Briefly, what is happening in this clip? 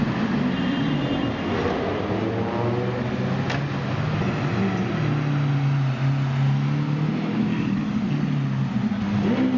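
Lamborghini Aventador V12 engines revving and accelerating past on the street. The pitch climbs and drops again and again with the gear changes.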